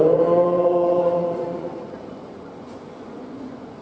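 A man chanting into a microphone, holding a long drawn-out line that fades out about halfway through, leaving low room noise until the end.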